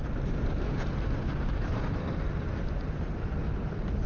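Steady wind rush and road noise while riding an electric scooter at about 36 km/h among traffic: an even hiss over a heavy low rumble, with no engine note.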